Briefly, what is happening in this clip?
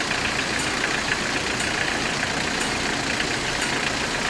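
Level crossing warning bells ringing continuously while the barriers are down, over the low running of idling vehicles waiting at the crossing.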